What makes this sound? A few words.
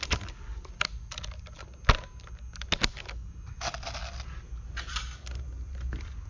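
impact driver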